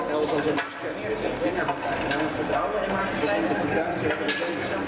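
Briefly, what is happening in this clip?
Soundtrack of the screened film: indistinct voices over repeated knocks and clatter.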